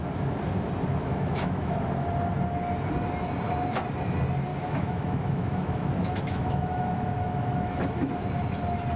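Tram running along its track: a steady rumble of wheels on rails with a motor whine that rises slowly as it gathers speed and drops back a little near the end. A few sharp clicks from the track come through it.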